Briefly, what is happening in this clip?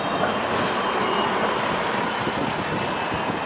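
New Flyer XDE60 articulated diesel-electric hybrid bus pulling away and running in street traffic, with steady engine and road noise.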